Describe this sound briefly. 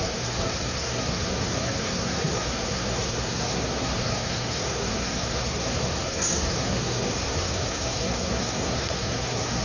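Fanuc industrial robot arm moving through its fuse-handling routine: a steady mechanical hum with a faint steady tone. Several brief, high, sharp hisses or clicks are spread through it.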